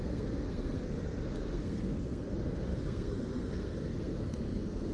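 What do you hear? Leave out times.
Water pouring over a low weir on a creek, a loud, steady, low rush with no breaks.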